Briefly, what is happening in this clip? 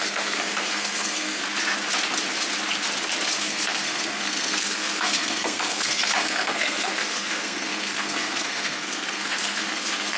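Steady rain falling and pattering on surfaces, with many scattered sharp drop ticks.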